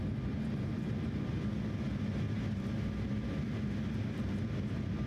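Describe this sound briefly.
Steady cabin noise inside an Embraer E170 airliner on final approach: the drone of its GE CF34 turbofan engines and the airflow, with a steady low hum and faint higher tones, unchanging throughout.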